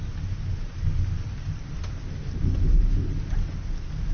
Light rain, wind and thunders 02
Summertime, light rain with heavy drops on the roof, light wind and distance thunders. Recorded with Neumann KM183 + Schneider Disc + Sound Devices Mix Pre 10 II.
rain, lightning, wind